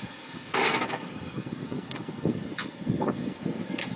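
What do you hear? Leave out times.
GAU-21 .50-caliber machine gun being worked by hand.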